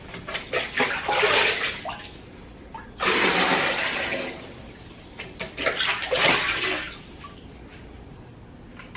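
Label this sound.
water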